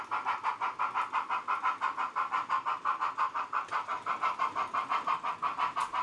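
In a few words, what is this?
model train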